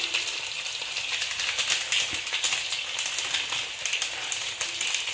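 Small sachet of noodle masala powder crinkling and being tapped as the powder is shaken out into a bowl: a steady patter of small crackles and ticks.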